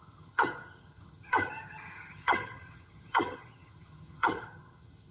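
Female watercock (ayam-ayaman) in breeding condition calling to males: a short call that drops steeply in pitch, repeated about once a second, seven times.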